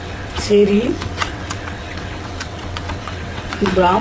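A few scattered light clicks spread through the pause, with one short voiced sound just under a second in.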